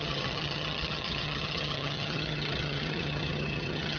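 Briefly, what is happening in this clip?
Vehicle engine running steadily at low speed, heard from inside the cab.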